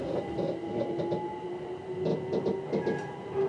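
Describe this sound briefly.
Electric multiple unit heard from the driver's cab, running along the track with a steady rumble and scattered clicks and knocks as the wheels cross junction pointwork.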